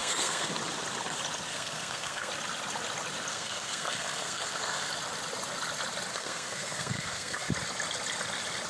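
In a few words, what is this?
ambience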